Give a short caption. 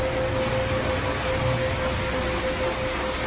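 Pet grooming dryer running steadily: a loud, even rush of blown air with a steady hum.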